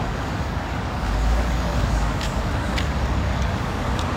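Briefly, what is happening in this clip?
City street ambience.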